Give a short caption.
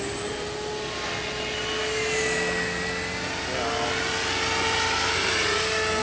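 Radio-controlled model helicopter flying: a steady whine of motor and rotor whose pitch slowly rises and falls as it manoeuvres.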